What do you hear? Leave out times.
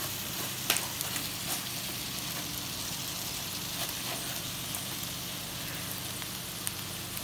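Sausages sizzling in oil in a frying pan.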